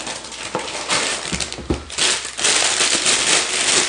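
Clear plastic Lego parts bags crinkling and rustling as they are handled and pulled out of the cardboard set box, busiest and loudest in the second half. There is a soft low bump about one and a half seconds in.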